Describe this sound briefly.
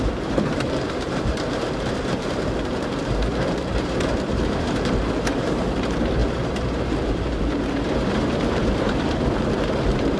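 Heavy rain on a Mercedes-Benz G-Class (W461 G300) and its tyres running through flood water, heard from inside the cabin. Underneath is the steady low running of its OM642 V6 diesel, with a few small ticks of drops striking the body.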